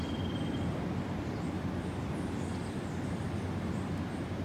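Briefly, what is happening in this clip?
Tropical forest ambience over a steady low rumble, likely distant ocean surf.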